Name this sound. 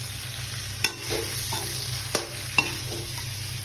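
frying pan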